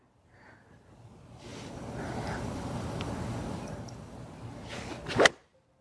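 A six iron strikes a golf ball once, a single sharp crack near the end, struck a little thin by the golfer's own account. Before it, a rushing noise swells and fades for a few seconds.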